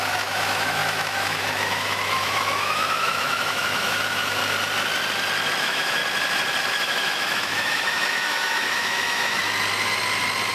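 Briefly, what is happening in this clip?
Electric drill spinning a gear train that turns a brushless motor used as a generator to light halogen bulbs.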